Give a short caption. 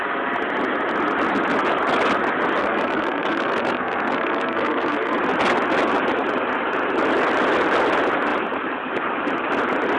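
Motorbike engine running.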